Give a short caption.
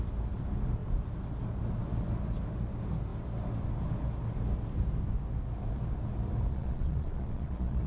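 Boat engines running with a steady low drone under surf and wind buffeting the microphone.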